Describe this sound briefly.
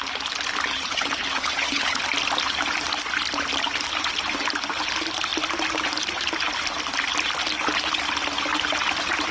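Spring water pouring steadily from a bamboo spout into a stone basin: a continuous splashing trickle with a low, wavering tone under it.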